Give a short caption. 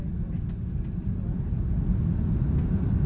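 Cabin noise of an Airbus A330-323 on its landing roll: a dense low rumble of wheels and Pratt & Whitney PW4000 engines.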